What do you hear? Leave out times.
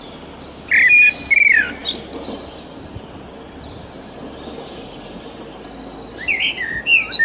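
Male common blackbird (Turdus merula) singing: about a dozen short, fluty warbled phrases, each running into higher, thinner twittering notes.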